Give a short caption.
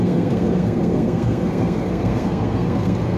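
MBTA Red Line subway car running at speed, heard from inside the car: a steady, loud rumble of wheels on rail with a low motor hum.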